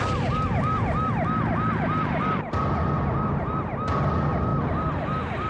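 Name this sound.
siren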